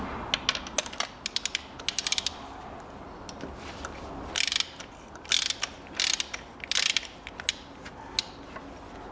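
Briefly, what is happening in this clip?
Ratchet wrench with a magnetic spark plug socket unscrewing the spark plugs of a Kia Ceed 1.4 GDI petrol engine. Scattered clicks of the pawl come first.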